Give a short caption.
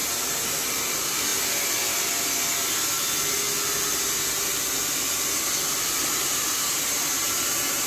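Carpathian SMSA 110 semi-automatic horizontal band sawmill running: a loud, steady, unbroken noise with a strong high hiss.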